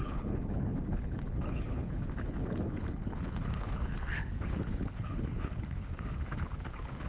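Loud, steady wind noise buffeting the microphone, a dense low rumble.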